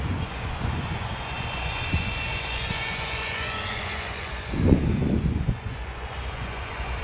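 Electric brushless motor and rotor whine of a CopterX 450 RC helicopter in flight, its pitch rising and then falling around the middle. Wind buffets the microphone in gusts, loudest about four and a half seconds in.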